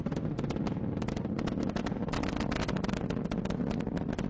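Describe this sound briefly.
Space Shuttle Atlantis's launch heard from about three miles away: the deep, continuous rumble and crackle of its solid rocket boosters and main engines, very loud.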